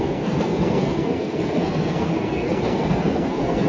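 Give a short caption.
New York City subway 7 train pulling into a station.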